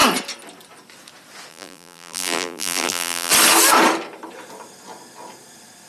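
Pneumatic impact wrench loosening bolts in two bursts: a short one at the start and a longer one of about a second and a half near the middle. Each burst falls in pitch as the wrench winds down.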